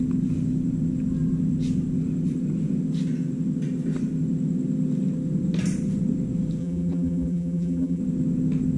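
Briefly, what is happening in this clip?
Steady, loud machine hum holding several low pitches, with a few sharp clicks and knocks over it.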